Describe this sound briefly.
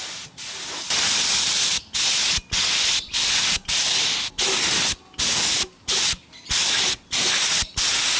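Repeated hissing bursts of paint being sprayed onto a bicycle frame. The first bursts are louder and longer, from a compressed-air spray gun laying on epoxy primer.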